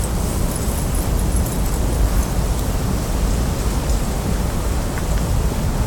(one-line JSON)
{"title": "berlin wall of sound - north of bornholmer str. banhoff, pankow on the former death strip.", "latitude": "52.56", "longitude": "13.40", "altitude": "42", "timezone": "Europe/Berlin"}